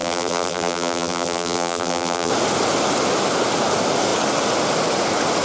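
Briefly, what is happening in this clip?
Steady rush of water spilling over a dam weir, even and unbroken.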